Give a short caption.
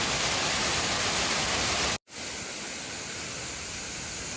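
Steady rush of falling water from a waterfall, with no pitch to it. The water sound is broken by several abrupt cuts, changing level at each, and is loudest in the later part.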